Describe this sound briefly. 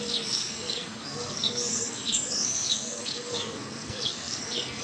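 Early-morning chorus of many small birds chirping and twittering over one another.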